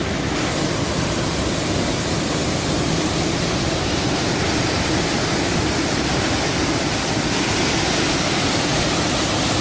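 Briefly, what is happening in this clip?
Mountain waterfall: a steady rush of white water falling through a rocky gorge.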